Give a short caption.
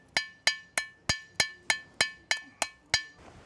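Ball-pein hammer striking red-hot car-spring steel in a swage block hollow, dishing out the bowl shape.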